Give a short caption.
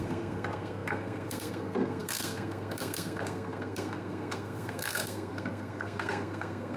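A screwdriver backing out the small screws of the Cisco ASA 5508-X firewall's top cover, heard as runs of quick sharp clicks with pauses between screws, over a steady low hum.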